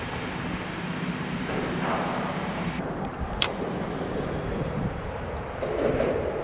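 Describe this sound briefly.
Steady low rumble of traffic crossing the highway bridge deck overhead, heard from beneath the bridge.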